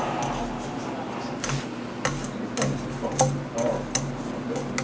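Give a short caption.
Irregular sharp clicks and taps, about a dozen scattered through, as a kitten's claws catch on a painted wooden banister spindle while it grips and bats at it.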